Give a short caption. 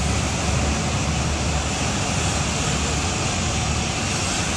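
High-pressure car-wash machine running steadily, with a low motor rumble under the hiss of its water spray.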